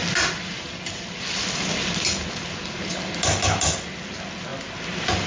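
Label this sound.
wok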